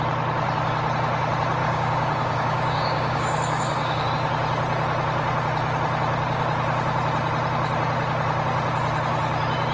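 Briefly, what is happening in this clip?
Heavy truck engine running at a steady, unchanging pitch, with a few short bird chirps over it.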